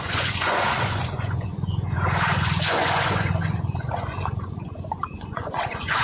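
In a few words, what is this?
water splashing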